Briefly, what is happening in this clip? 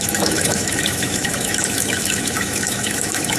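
Aquarium pump or filter sending a stream of air bubbles through the tank water: a steady bubbling and trickling with fine crackle, under a faint steady hum.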